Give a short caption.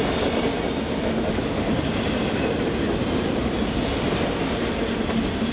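Enclosed multilevel autorack freight cars rolling past on steel rails: a steady loud rumble of wheels on track with high ringing tones.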